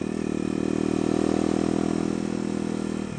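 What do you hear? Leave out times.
A Sinnis Blade trail motorcycle's engine running under way, heard from the rider's helmet. Its pitch rises under throttle and falls back several times as the rider shifts gear and eases off on the lane.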